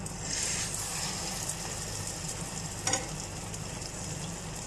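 Bottle gourd and chana dal shami kababs shallow-frying in oil in a non-stick pan, a steady sizzle that grows louder about half a second in as a fresh kabab goes into the oil. A brief tap about three seconds in.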